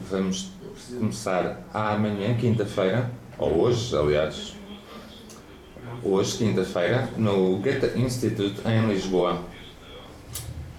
Lisboa, RadiaLX radio festival - broadcast started
radialx broadcast has just started both as an internet stream and on FM radio